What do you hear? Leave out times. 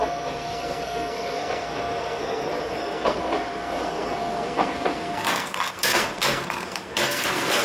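Choshi Electric Railway train running along the track, a steady rumble with one held tone and an occasional faint click.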